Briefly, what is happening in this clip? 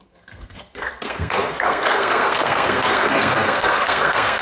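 Audience applauding. A few scattered claps come first.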